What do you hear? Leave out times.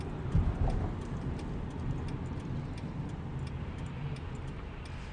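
Car cabin noise while driving: a steady low engine and road rumble.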